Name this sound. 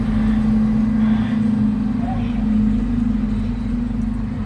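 truck engine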